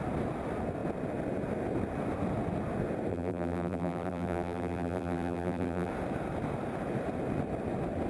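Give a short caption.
Skyhunter RC plane's electric motor and pusher propeller in flight, heard from the onboard camera: a steady motor whine under heavy wind rush on the microphone.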